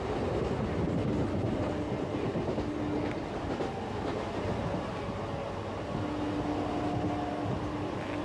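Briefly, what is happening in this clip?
Indian Railways EMU local train running at speed, heard from inside the coach by an open window: steady wheel-and-track rumble with scattered clicks over rail joints, and a low hum that cuts in and out.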